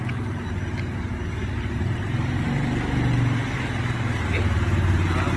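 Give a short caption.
A motor vehicle's engine running close by.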